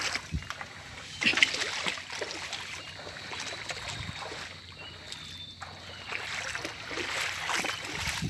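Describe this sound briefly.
Splashing footsteps wading through shallow water and mud, irregular and uneven, with a thin steady high tone in the background.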